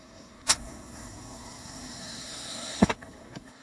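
Vehicle scissor ramp being lowered with a car on it: a click about three-quarters of a second in, then a steady hiss with a high whine falling in pitch as it descends, ending in a clunk just after three seconds as it comes down.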